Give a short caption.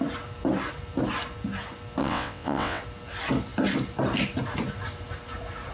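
Hand squeegee rubbing textured carbon fiber vinyl film down onto a Can-Am Spyder F3's plastic knee panel in a dry mount: a faint, uneven series of short, quick swipes.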